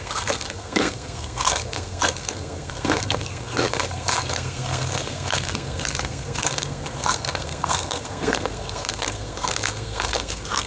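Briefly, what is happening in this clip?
Close-miked crunchy biting and chewing of a candy stick coated in rainbow sprinkles, with many sharp irregular crackles throughout.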